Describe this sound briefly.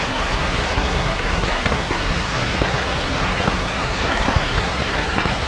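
Steady, even hiss with faint scattered crackles: the noise bed of an old film soundtrack.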